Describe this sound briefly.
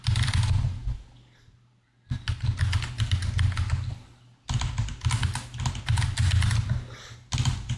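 Rapid typing on a computer keyboard in runs of quick keystrokes, broken by brief pauses.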